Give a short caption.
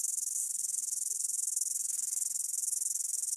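Chorus of cicadas in native bush.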